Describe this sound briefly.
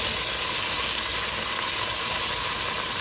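Beef short ribs searing in hot canola oil in a Dutch oven, with a steady sizzle and a few light clicks of metal tongs as the pieces are turned.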